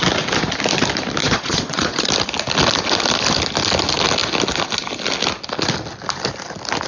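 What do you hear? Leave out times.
Potato chips crunched and chewed close to the microphone.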